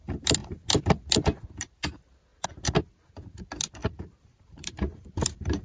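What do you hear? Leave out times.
Small metal parts of a hand drill clicking and tapping against each other as they are fitted onto the gear housing by hand.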